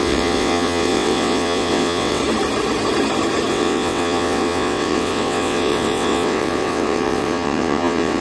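Metal lathe running while a large twist drill bores into the end of a steel gearbox main shaft, a steady mechanical noise of the spinning work and the cutting drill. A few sharp ticks come about three and a half and four and a half seconds in.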